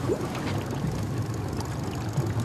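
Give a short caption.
Boat engine idling steadily under wind and water noise, with a few short knocks now and then.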